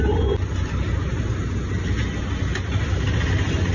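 Road traffic noise: a steady rumble of passing vehicles, with a steady tone that stops about half a second in.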